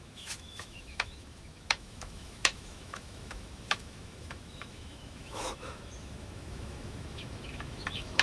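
Outdoor garden ambience with faint bird chirps over a low steady background, punctuated by scattered sharp taps and knocks that cluster near the end.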